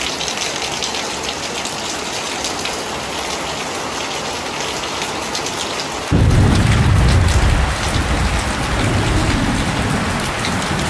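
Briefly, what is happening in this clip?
Steady rain falling.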